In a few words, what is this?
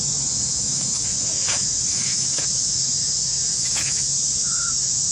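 monkey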